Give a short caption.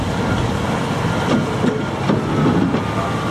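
A rake of goods wagons and a diesel rail crane rolling along the track with a steady rumble of wheels.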